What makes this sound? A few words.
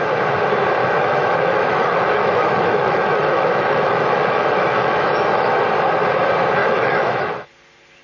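launch pad ambience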